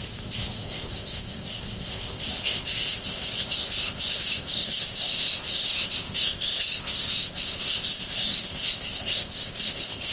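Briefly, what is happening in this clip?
Steel chef's knife blade stroked back and forth on a wet Naniwa Aotoshi 2000-grit whetstone, a rhythmic scraping rasp of quick repeated strokes as the blade's face is ground and blended.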